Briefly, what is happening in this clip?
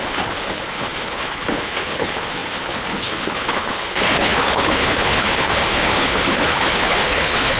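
Rain falling steadily on foliage and wet paving, with individual drops ticking.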